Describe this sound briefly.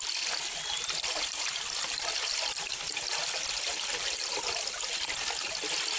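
Underwater audio: a steady hiss of moving water with many faint clicks and crackles scattered through it.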